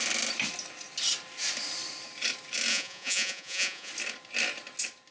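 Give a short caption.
Workbench handling noises.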